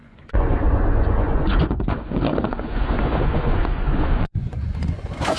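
Car tyre rolling slowly over objects on asphalt and crushing them: a low tyre rumble with a run of sharp cracks and pops. After a brief break, another crackling crush comes with a loud sharp crack near the end.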